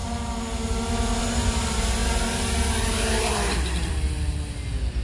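Small quadcopter drone's propellers whining as it comes down to land, growing louder, then the motors spin down with a falling pitch about four seconds in.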